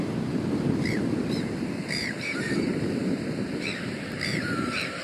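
Black-billed gulls giving short, high calls, several in a row, with a longer falling call near the end, over the louder steady rush of river water running over rocks and wind on the microphone.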